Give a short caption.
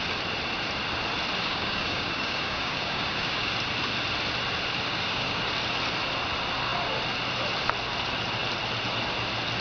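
Steady hiss of a garden hose's water stream spraying and pattering onto grass and wet pavement, with a couple of faint sharp clicks.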